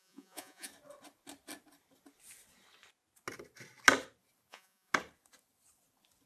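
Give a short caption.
A run of light clicks and taps.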